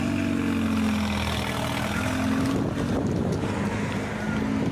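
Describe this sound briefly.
Volkswagen T3 (Vanagon) van's engine as it pulls away and drives off, the engine note rising and falling as it accelerates away.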